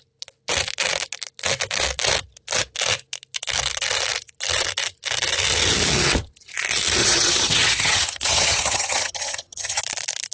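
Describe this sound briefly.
Velcro hook-and-loop strips scratched and rubbed close to the microphone in a run of crunchy strokes.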